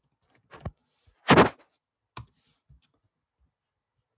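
A few separate clicks from a computer keyboard and mouse while a folder is named and the files are selected, the loudest a short, sharp clack a little past a second in.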